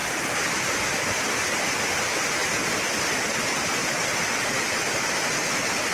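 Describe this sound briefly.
Water spilling over a low dam weir and running through a rocky river channel: a steady, unbroken rush of falling water.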